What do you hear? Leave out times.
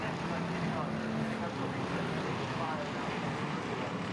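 A pack of Pure Stock race cars running laps at racing speed on a short oval, their engines a steady, unbroken drone.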